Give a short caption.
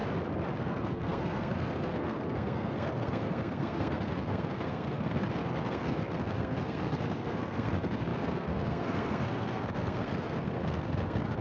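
Steady, loud wind buffeting the microphone of a camera carried on a moving motorcycle, a dense rushing noise that covers any engine or traffic sound.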